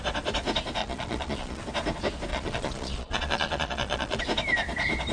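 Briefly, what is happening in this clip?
Birds chirping in short gliding calls.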